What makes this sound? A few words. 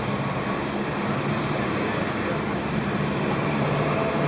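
voices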